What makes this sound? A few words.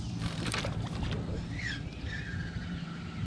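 engine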